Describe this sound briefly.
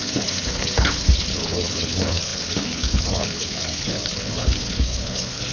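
Whole Mayan cichlids frying in hot butter and olive oil in a pan.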